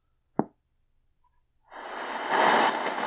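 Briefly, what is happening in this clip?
A single click.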